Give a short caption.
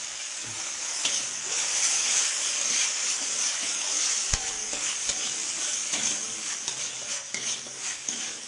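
Chopped chillies, tomato, onion and spring onion sizzling loudly in hot oil in a wok, with a metal spatula scraping and clicking against the pan as they are stir-fried.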